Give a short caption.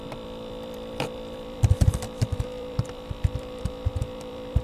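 Steady electrical mains hum on the recording, with clusters of short computer mouse and keyboard clicks during on-screen editing.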